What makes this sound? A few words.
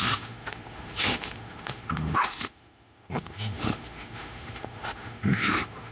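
puppy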